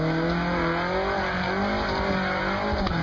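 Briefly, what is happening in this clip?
Lifted Toyota pickup's engine revving hard under load as the truck climbs a steep, rutted dirt bank: a low idle with small blips.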